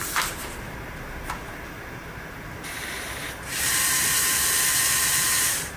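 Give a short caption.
LEGO SPIKE Prime motors and plastic Technic gears whirring as the drawing machine runs.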